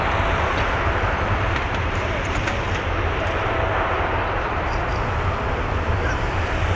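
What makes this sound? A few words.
jet engine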